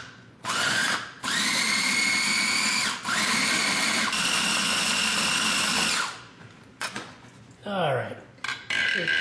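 Countertop food processor motor pulsed: a couple of short bursts, then three runs of one to three seconds each with a steady whine, chopping cilantro, parsley, garlic and olive oil into chimichurri. The motor stops about six and a half seconds in.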